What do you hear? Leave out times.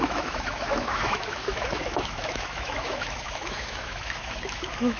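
Shallow river water flowing and trickling steadily, with a few sharp knocks and clatters of bamboo sticks being handled and dropped into a plastic tub.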